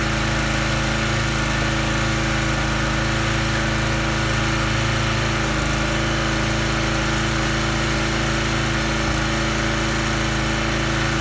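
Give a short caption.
Huskee gas-powered log splitter's small engine running steadily.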